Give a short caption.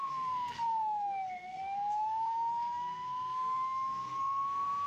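Ambulance siren wailing in a slow cycle.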